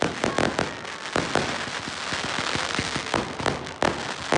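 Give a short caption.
Fireworks display: a rapid, irregular run of sharp bangs from bursting aerial shells, loud and close together, over a continuous noisy wash between them.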